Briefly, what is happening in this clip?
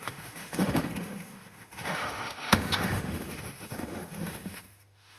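Balloons and slime handled by hand: a busy run of crackling, clicking and scraping with a few short rubbery squeaks.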